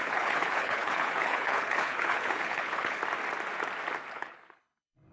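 Audience applauding at the end of a talk, the clapping fading out about four seconds in.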